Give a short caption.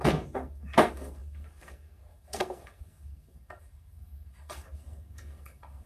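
Scattered knocks and clicks of a Grundig TK-121 portable reel-to-reel tape recorder's case being lifted, turned and handled while its power cord is unwound.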